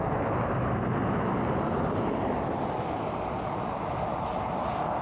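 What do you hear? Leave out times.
Twin jet engines of a two-seat Boeing Super Hornet-family fighter on landing approach.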